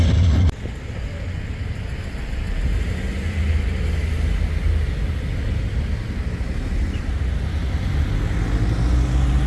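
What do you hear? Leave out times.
Low, steady rumble of road vehicles.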